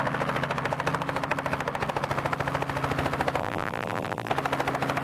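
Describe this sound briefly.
Robinson R44 Raven I helicopter's rotor and six-cylinder piston engine running steadily as it approaches low, hovers and settles onto its skids, growing slightly louder as it comes closer.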